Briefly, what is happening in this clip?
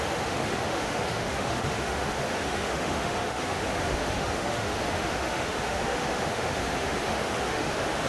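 Steady rushing of a fast, rocky mountain river, water running over and around boulders close to the microphone.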